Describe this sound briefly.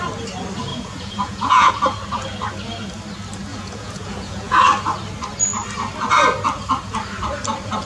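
Chickens clucking.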